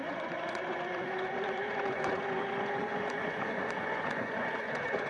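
Small dirt bike's motor running under way, one steady tone that creeps slowly upward in pitch, with scattered light ticks.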